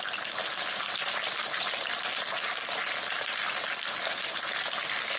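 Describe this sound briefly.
Pork roasts searing fat side down in a large, very hot cast iron skillet: a steady sizzle of frying fat, full of small crackles and pops, with a few louder pops and clicks along the way.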